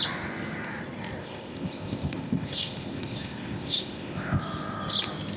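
A bird chirping briefly every second or so, with a few small sharp clicks of metal parts being handled, the sharpest about two seconds in.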